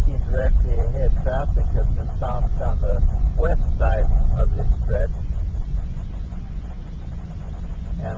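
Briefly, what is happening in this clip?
Steady deep road and engine rumble inside a moving car's cabin.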